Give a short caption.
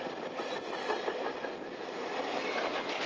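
EF210 electric locomotive and a long container freight train passing, with rhythmic clatter of wagon wheels over rail joints and a thin wheel squeal in the latter half.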